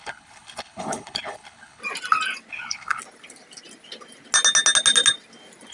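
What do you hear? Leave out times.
Whisk beating egg and sugar in a glass bowl.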